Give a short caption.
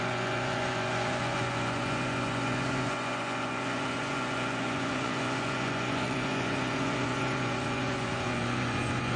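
Motorboat engine running steadily at speed.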